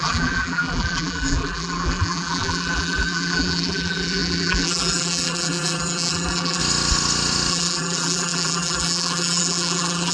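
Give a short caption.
Gas-engine pressure washer running steadily.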